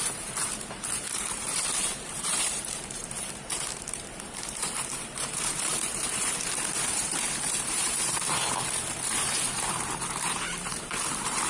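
Black plastic courier bag crinkling and rustling as hands work it open, with irregular sharp crackles throughout.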